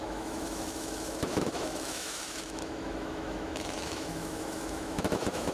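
Fireworks going off: a continuous hiss of burning fireworks, with a sharp bang about one and a half seconds in and a quick run of bangs near the end.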